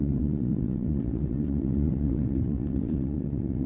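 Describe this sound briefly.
Boeing 767-400ER's twin GE CF6 turbofans at takeoff thrust, heard from inside the cabin over the wing as a loud, steady roar and rumble.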